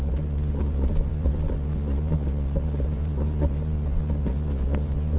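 Gap between tracks on a vinyl record: a steady mains hum with scattered faint crackle and ticks from the record surface.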